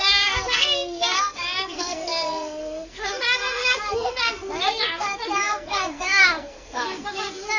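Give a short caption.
High-pitched young children's voices chattering and calling out almost without a break.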